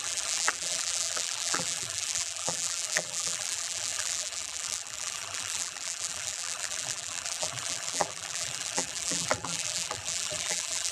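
Biriyani masala of fried spice powders with freshly added ground herb and green-chilli paste sizzling steadily in a pan. It is being stirred with a spoon, with scattered scrapes and clicks against the pan throughout.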